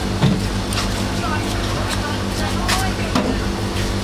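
Large kitchen knife chopping pineapple on a wooden chopping block, a few irregular knocks of the blade against the wood, over a steady low hum and faint background voices.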